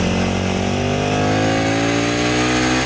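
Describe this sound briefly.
A classic racing motorcycle's engine at full race pace. It accelerates hard.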